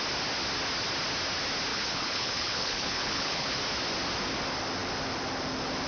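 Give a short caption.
Electric motor and APC 5.5x4 propeller of a J-Power Sky Surfer RC glider running at a steady pitch, recorded by a camera on the plane itself under heavy wind rush over the microphone.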